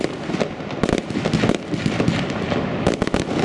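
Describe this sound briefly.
Aerial fireworks going off in a rapid, uneven run of bangs and pops as shells burst into small star clusters.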